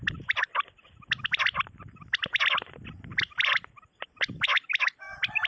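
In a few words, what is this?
quail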